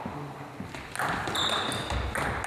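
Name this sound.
table tennis ball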